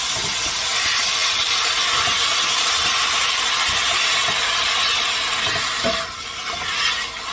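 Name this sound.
frying meat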